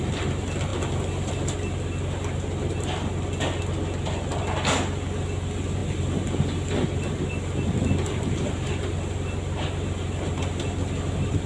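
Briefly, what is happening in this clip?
Fishing boat's engine running steadily with a deep hum.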